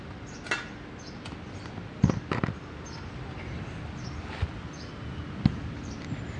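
Sharp knocks and clanks of hand tools at work on a fence post being dug out, about six strikes at uneven intervals with a quick pair near the middle. Small birds chirp in the background.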